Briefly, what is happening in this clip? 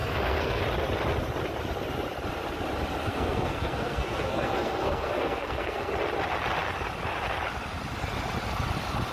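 Steady road and traffic noise heard from a moving vehicle: a continuous rumble of engine and tyres with wind.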